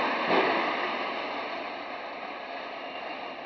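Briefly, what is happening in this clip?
A few faint bird chirps in a quiet street.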